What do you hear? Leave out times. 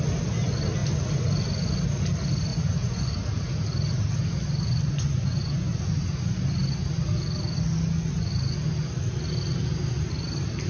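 Outdoor ambience of a steady insect buzz with a regular pulse over a low rumble, broken by five short high-pitched animal calls.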